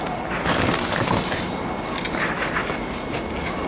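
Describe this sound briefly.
Rustling, crackling handling noise from the microphone rubbing against a fleece top, with scattered sharp knocks and clicks.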